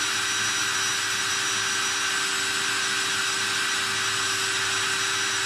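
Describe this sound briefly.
DeWalt cordless drill running at a steady high speed, spinning a brass cartridge case while it is polished with Nevr-Dull wadding.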